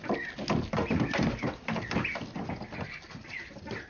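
Rouen, Welsh harlequin and silver appleyard ducklings peeping over a busy run of quick clicks and rustles as they feed and move about in wood shavings.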